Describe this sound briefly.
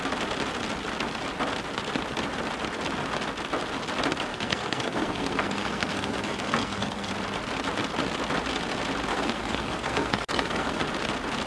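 Steady rain.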